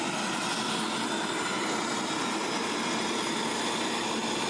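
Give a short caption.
Gas torch flame running with a steady, loud rush, heating the brazed copper joint to free the suction (return) line from a refrigerator compressor.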